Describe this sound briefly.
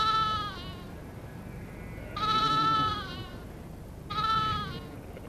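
Lambs bleating: three separate bleats, the last one shorter than the other two.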